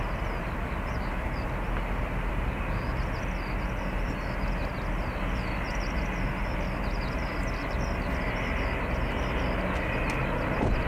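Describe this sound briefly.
Boeing 787-10 jet engines climbing out after takeoff: a steady, deep rumbling roar heard from the ground.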